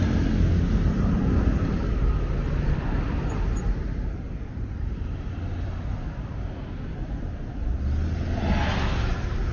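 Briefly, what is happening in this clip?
City street traffic.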